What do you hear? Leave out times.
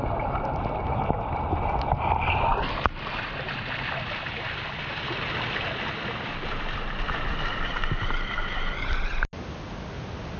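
Water in three shots: a muffled underwater rumble in a hot spring pool.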